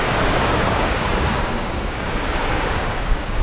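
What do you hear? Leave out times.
Surf breaking on a sandy beach.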